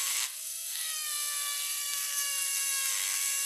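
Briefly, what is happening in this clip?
Angle grinder driving a homemade hammer attachment, driving nails into wood.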